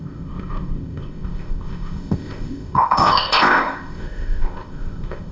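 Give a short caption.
Glass dishes clinking. A small glass dish knocks the rim of a large glass mixing bowl with a short ringing clink.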